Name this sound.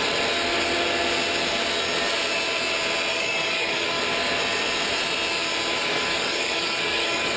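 table saw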